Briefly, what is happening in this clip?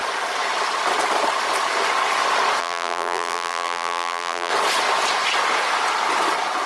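Steady road and engine noise heard inside a moving car.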